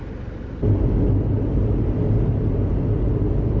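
Steady low drone of a car's engine and tyres heard from inside the moving car, starting abruptly about a second in; a quieter low rumble comes before it.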